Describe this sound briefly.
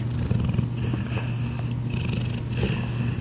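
Large puppy snoring while awake.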